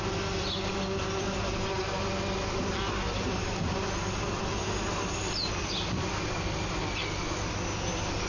Twistringen, Heinzs yard, bees & wasps
recorder was set under a cherry tree, all kinds of insects were flying around the fruits on the ground